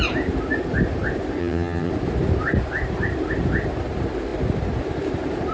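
Alexandrine parakeets chirping: short high calls in two quick runs of about five, one at the start and one a few seconds in, ending with a single rising call. A short sharp knock sounds among the second run of chirps.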